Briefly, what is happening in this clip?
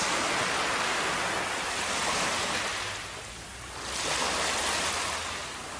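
Gentle surf washing up a sandy beach, swelling and drawing back several times before fading out.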